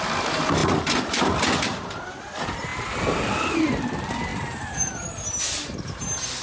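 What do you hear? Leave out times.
Automated side-loader garbage truck emptying a wheeled trash cart: the hydraulic arm grips, lifts and tips the cart and sets it back down.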